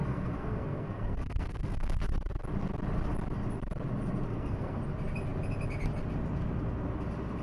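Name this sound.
bus engine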